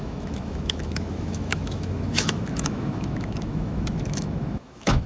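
Shells being pushed one by one into a pump shotgun's magazine: a run of small metallic clicks over the low steady rumble of a car interior. Near the end the rumble drops away and two loud, sharp clacks come about half a second apart.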